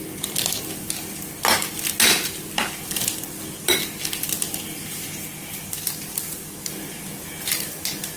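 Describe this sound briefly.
Metal tongs clinking and scraping against a ceramic bowl while chicken is turned in thick batter, with the rustle of breadcrumbs being pressed onto the chicken.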